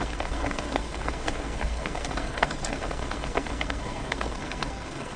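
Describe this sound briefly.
Computer keyboard typing: a faint, uneven run of quick key clicks over a low steady hum.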